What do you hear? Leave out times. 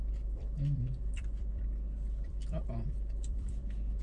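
Steady low rumble inside a stationary car's cabin, with scattered clicks and crackles of chopsticks and a plastic sushi tray while someone eats.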